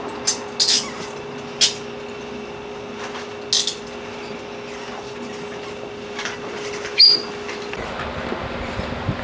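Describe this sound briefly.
Metal handcuffs ratcheting shut.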